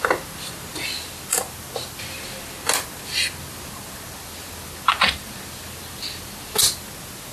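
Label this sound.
magnetic balls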